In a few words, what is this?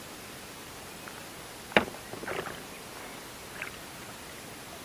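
water splashing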